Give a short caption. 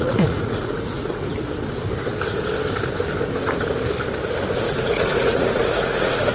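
A steady, high-pitched chorus of insects.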